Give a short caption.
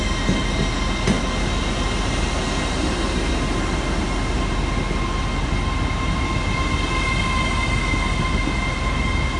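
LNER Azuma high-speed train pulling slowly out along the platform, with a steady high whine over the rumble of its wheels on the track.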